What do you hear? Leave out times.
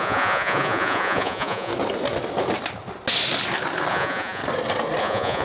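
Skateboard wheels rolling over rough pavement, broken several times by sharp clacks and slaps of the board hitting the ground.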